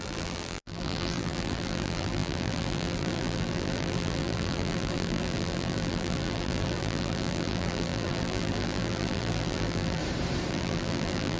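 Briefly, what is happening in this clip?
Ship's engine-room machinery noise: a loud, steady rushing hiss.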